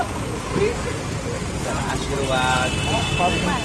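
Scattered voices of people nearby over a steady low rumble. In the last second and a half a high, steady ringing tone comes in.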